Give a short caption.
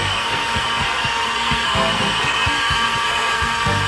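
Heat gun running steadily, a motor-fan whine over a rush of hot air, shrinking heat-shrink tubing over the crimped ferrule of a BNC connector.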